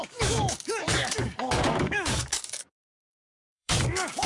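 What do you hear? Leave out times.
A wooden crate being kicked and stamped to pieces: repeated thuds and cracking wood, mixed with a man's effortful grunting.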